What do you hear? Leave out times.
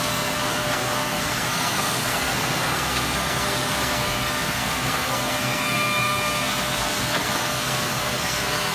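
Woodmaster CNC double-end oval tenoning machine running: motors and spinning brush-sanding heads make a steady whirring noise with several steady hums underneath.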